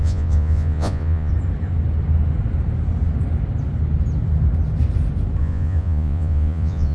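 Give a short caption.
Outdoor background of a steady low rumble with scattered short bird chirps.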